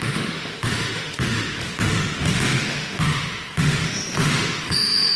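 Basketball dribbled on a hardwood gym floor, a steady beat of a little under two bounces a second, each bounce echoing around the gym. Near the end come a couple of short, high sneaker squeaks on the wood.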